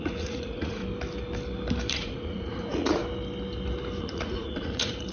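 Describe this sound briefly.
Eating by hand from a plastic plate, fingers wiping up the last of the food: scattered soft clicks and smacks.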